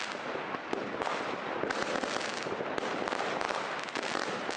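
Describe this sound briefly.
Fireworks going off without a break.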